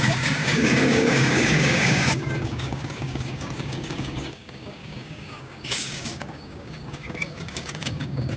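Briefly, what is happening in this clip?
A hand floor pump inflating a child's mini motorcycle tyre, with air hissing.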